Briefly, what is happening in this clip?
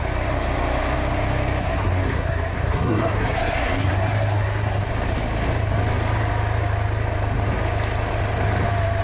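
KTM 390 Adventure's single-cylinder engine running steadily under light throttle while the bike rides a dirt trail, its pitch wavering a little, with tyre and chassis noise over it.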